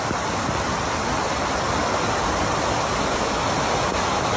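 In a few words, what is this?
floodwater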